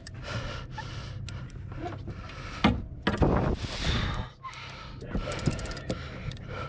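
A man breathing hard in gasps as he strains on a rod against a hooked giant bluefin tuna, with the strongest breaths about two and a half and three and a half seconds in. A steady low rumble and scattered clicks run underneath.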